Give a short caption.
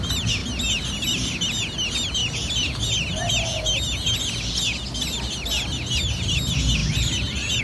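Continuous, rapid high-pitched chirping of young birds, many short descending peeps overlapping, over a low rumble.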